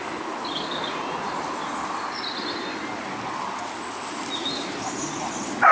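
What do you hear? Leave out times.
Sheepdog barking.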